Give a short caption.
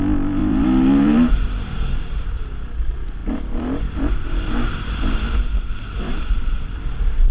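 Husqvarna enduro motorcycle engine revving hard and easing off again and again as the bike is ridden over a dirt trail.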